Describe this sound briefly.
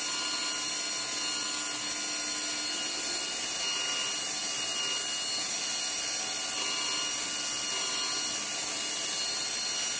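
Morbidelli Author 427S CNC router machining a wood panel: the spindle runs with a steady high whine over a loud, even machine noise.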